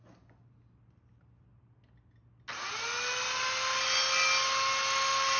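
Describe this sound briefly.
Compact corded circular saw cutting a luxury vinyl plank, in two runs.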